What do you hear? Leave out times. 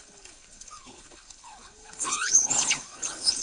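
Long-tailed macaques calling while feeding: a few short, soft calls.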